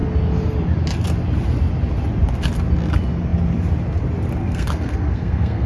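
Low, steady rumble of an idling fire engine, with a few faint clicks scattered through it.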